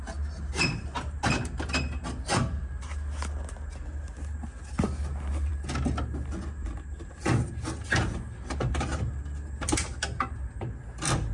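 Irregular clicks, knocks and rattles as a Valiant Charger's instrument cluster is pulled and wiggled by hand out of the dash, over a steady low hum.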